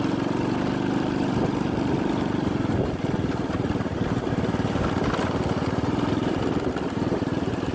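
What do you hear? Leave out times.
Motorcycle engine running steadily on a ride along a rough dirt road, swelling slightly in loudness now and then.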